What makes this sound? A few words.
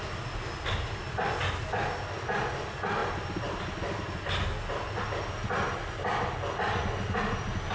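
clicks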